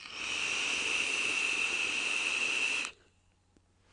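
Draw through a Smok TF sub-ohm tank with a mesh coil, airflow about a third closed and firing at around 60 watts, on a direct-to-lung inhale: a steady airflow hiss with a high whistling tone for about three seconds that cuts off sharply. A faint exhale begins right at the end.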